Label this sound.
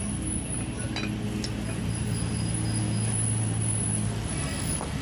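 hammer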